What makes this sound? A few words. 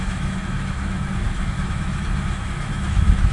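combine harvester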